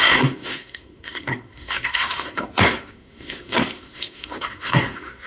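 Thin cardboard being cut out by hand: a rustling scrape at first, then a few sharp crunching cuts at irregular intervals, the loudest about three seconds in.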